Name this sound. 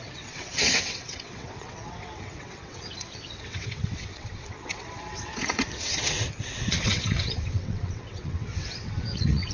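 livestock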